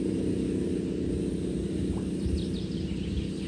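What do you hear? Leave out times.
Outdoor ambience.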